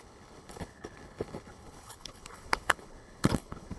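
Camera handling noise as the camera is moved down onto the stone pool edge. Quiet at first, then about halfway in a few sharp clicks and knocks, with the deepest knock a little after three seconds in.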